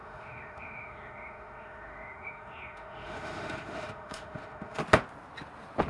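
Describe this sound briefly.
A cardboard box being slit open with a craft knife and its flaps worked open: scraping and tearing with several sharp snaps.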